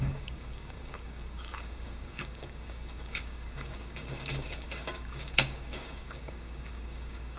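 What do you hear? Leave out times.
A baby chewing and smacking on chips and peas, with scattered sharp clicks and taps of mouth and fingers on food and the plastic high-chair tray. A steady low hum runs underneath.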